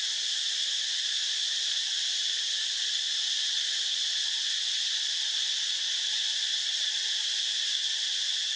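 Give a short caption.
Dense insect chorus: a shrill, steady drone that never lets up.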